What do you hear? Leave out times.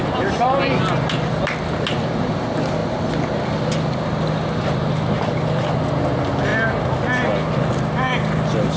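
Baseball game sound during an at-bat.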